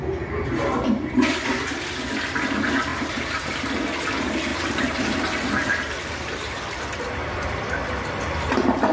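Two-piece tank toilet flushing: the rush of water starts suddenly about one and a half seconds in, swirling and draining through the bowl, then water runs in from the rim as the bowl refills.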